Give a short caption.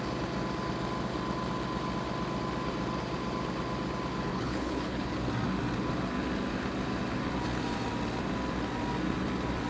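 Kubota M5700 tractor's diesel engine idling steadily just after being started. It is run so the freshly refilled hydraulic fluid circulates and trapped air is purged.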